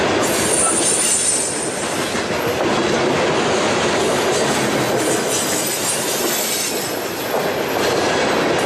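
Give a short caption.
Loaded coal hopper cars rolling past close by, their wheels rumbling on the rails, with high wheel squeals that come and go several times.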